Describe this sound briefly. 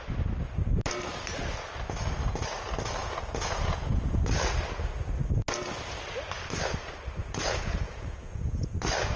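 Gunshots from other shooters on the range, about ten sharp cracks at irregular intervals, each with a trailing echo.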